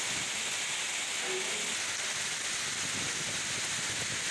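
Heavy rain pouring down in gusty wind, a loud, steady, dense hiss that does not let up.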